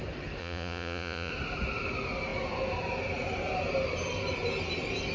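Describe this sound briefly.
Multiple-unit passenger train running past and away with a steady rumble and high whining tones that slide down in pitch.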